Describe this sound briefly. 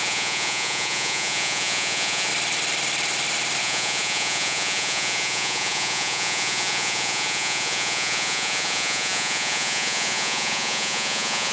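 A truck's auxiliary power unit (APU), a small diesel engine, running steadily at idle.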